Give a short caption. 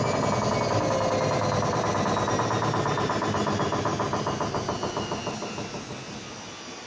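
Haier 7.5 kg front-loading washing machine on its final spin of a wool cycle: a steady motor whine and drum rumble.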